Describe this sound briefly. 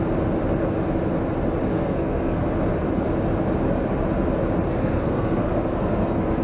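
Truck driving at road speed, heard from inside the cab: a steady engine hum over even road and wind noise, unchanging throughout.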